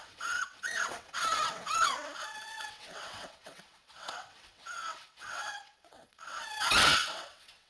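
American Staffordshire terrier puppies yapping and whining in a string of short, high-pitched calls that waver in pitch, the loudest about six and a half seconds in.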